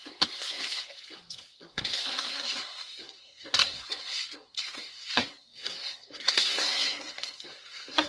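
Metal spoon stirring a dry, crumbly mixture of ground flaxseed, sugar and mawa in a metal bowl. It scrapes in strokes of about a second, with sharp clicks where the spoon knocks the bowl.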